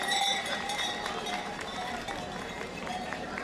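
Kukeri costume bells clanking and jingling irregularly as the costumed mummers move, over a murmur of crowd voices.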